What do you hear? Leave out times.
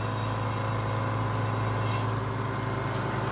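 Frick circular sawmill running, engine-driven.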